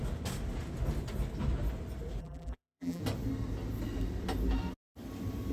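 Steady low rumble of a moving Amtrak passenger train heard from inside the car, with scattered clicks and rattles. The sound cuts out completely twice, briefly, about two and a half and four and a half seconds in.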